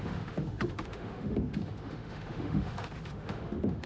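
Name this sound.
rowing boat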